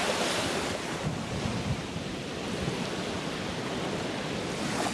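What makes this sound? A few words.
ocean waves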